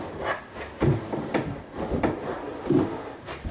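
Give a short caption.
Rustling and scuffing as a gloved hand pushes mineral wool insulation down between wooden floor joists, with a few scattered soft knocks.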